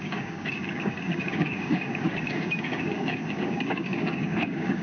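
Steam locomotive hauling a train past at close range: a steady hiss of steam with the clatter and clicks of wheels on the rails.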